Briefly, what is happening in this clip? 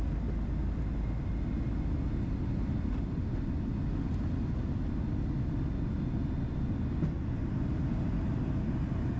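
Boeing 757-300 cabin noise heard beside the wing during takeoff and the first climb: the engines run at high power as a loud, steady low rumble, with faint wavering tones above it.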